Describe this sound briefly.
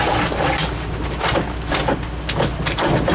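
Someone moving about in a truck cab.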